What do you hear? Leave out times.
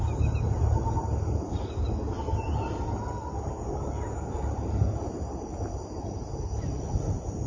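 Outdoor ambience.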